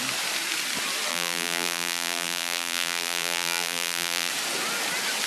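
A tall fountain jet spraying, its water falling onto a shallow wading pool with a steady, even hiss like rain.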